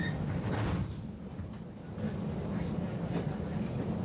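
Inside a tram: the tail of a high door-warning beep, then a loud thump about a second in as the doors shut, followed by the tram's steady low running rumble.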